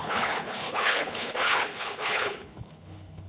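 A board eraser rubbing back and forth across a teaching board in quick strokes, about three a second, wiping it clean; the strokes stop near two and a half seconds in.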